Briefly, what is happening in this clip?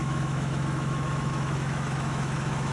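John Deere 8420T track tractor's six-cylinder diesel running steadily at a low idle.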